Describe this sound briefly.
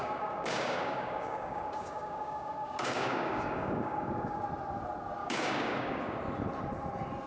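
Honour guard soldiers' boots stamping on a stone floor in a slow ceremonial goose-step march, each stamp ringing with a long echo in the hall.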